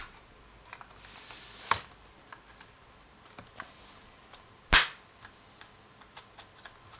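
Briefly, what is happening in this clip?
Plastic retaining clips on a Dell Inspiron 11 3000 laptop's bottom cover snapping loose one by one as a pry tool works around the case edge. The sharp clicks come at irregular intervals, about six loud snaps among many smaller clicks.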